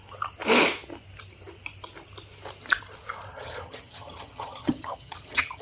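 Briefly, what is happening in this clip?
Close-up eating sounds of boiled beef on the bone: wet chewing, lip smacks and mouth clicks, with fingers pulling meat from a large beef bone.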